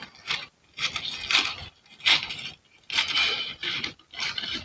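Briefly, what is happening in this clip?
Scissors snipping through thin paper, faint and irregular, about a dozen short snips and paper crinkles with brief pauses between them, as the paper edge is trimmed.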